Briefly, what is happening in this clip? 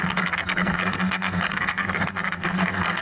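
Steady buzz of a small camera drone's electric motors and propellers, heard from the camera it carries, with a low hum that wavers slightly in pitch as it flies.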